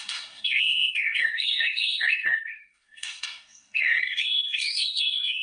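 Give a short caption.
White-rumped shama singing loudly: rapid, varied whistled phrases in short bursts with brief pauses between them.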